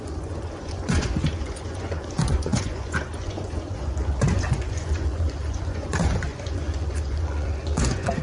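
Split pieces of firewood knocking against wood as they are picked up and tossed aside: five separate knocks, a second or two apart.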